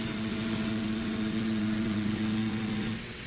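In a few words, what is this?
metalworking machine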